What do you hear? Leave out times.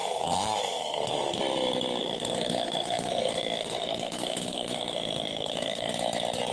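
Two-stroke chainsaw ripping a log lengthwise into planks, running under load throughout. Its engine pitch keeps dipping and rising as the chain bites into the wood.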